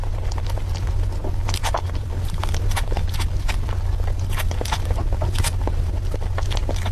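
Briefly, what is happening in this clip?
Close-miked eating of soft mousse cake: irregular wet mouth smacks and small clicks of the spoon, over a steady low hum.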